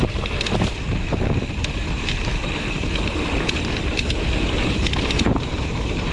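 Wind buffeting an action camera's microphone during a fast mountain bike descent, over tyres running on a dirt singletrack trail, with frequent short clicks and knocks from the bike rattling over rough ground.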